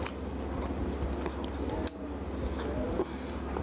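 A man chewing pieces of fried chicken close to the microphone, with small scattered mouth clicks over a steady low hum.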